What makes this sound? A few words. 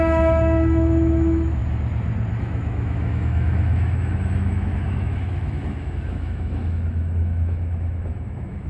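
train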